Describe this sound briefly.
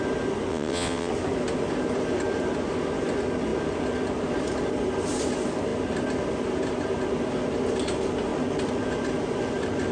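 Steady drone of forge-shop machinery running, the electric motor driving the furnace blower and power press, with scattered light metallic clinks of tongs and steel rods.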